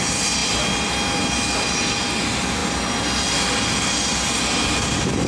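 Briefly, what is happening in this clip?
Jet engines of a landing Boeing 737-800 airliner on approach.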